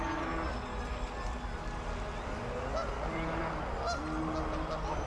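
Geese honking, a few short calls about halfway through.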